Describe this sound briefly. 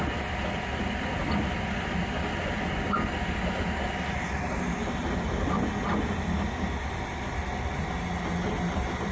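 Prusa XL 3D printer running quietly while printing its first layer: a steady soft hum of the printhead's motors and cooling fan.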